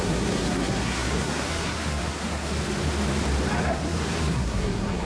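Sportfishing boat under way: steady engine rumble under the rushing wash of the wake churning behind the stern.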